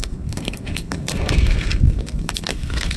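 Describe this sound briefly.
Wood campfire crackling.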